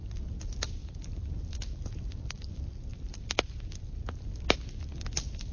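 Wood fire burning down to glowing embers, crackling with scattered sharp pops, a few of them louder, over a low steady rumble.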